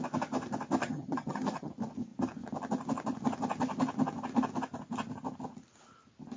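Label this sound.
scratch ticket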